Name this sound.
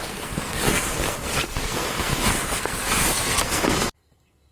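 wind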